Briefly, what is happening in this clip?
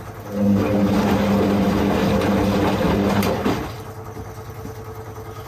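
Whirlpool Aqualine AWM1860 washing machine in its soak, heat and main-wash stage.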